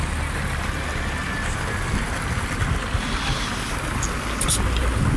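Steady, low outdoor rumble, with a few faint clicks near the end.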